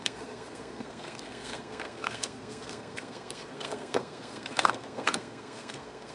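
Pages and dividers of a ring-bound paper planner being turned by hand: light paper rustles and small clicks, a few at a time, with a brief flurry of them about four and a half seconds in.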